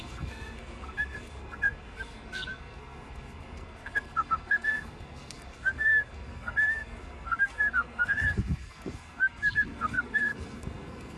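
A man whistling a tune through pursed lips: a string of short notes that rise and fall. Wind buffets the microphone throughout, with a stronger gust about eight and a half seconds in.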